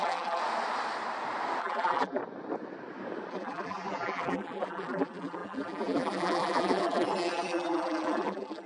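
Heavy diesel lorries passing close on the road: engine rumble and tyre noise, the sound changing abruptly about two seconds in and again midway. The last, a Scania car transporter, comes by with a low engine note that falls slightly as it passes.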